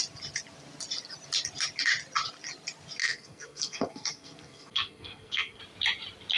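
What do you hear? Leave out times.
Close-miked chewing of tandoori quail.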